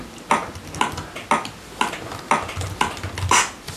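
A sampled bass drum and snare from the Tidal live-coding pattern "bd sn", alternating in a steady loop at about two hits a second.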